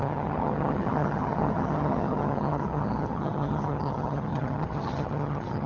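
Boning knife slicing and peeling fat and membrane off raw pork shoulder on a wooden cutting board: soft, wet cutting and tearing sounds over steady room noise, with a light tap about four and a half seconds in.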